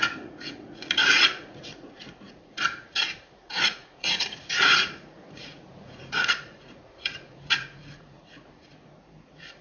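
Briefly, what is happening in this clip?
Metal spoon scraping and rasping against the inside of a clay pot in many short, irregular strokes, as a spice paste is stirred into vinegar and salt water to dissolve it.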